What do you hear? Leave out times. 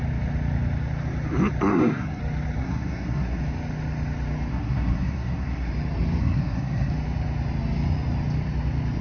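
Heavy trucks hauling steel bridge beams, their engines running low and steady as they manoeuvre.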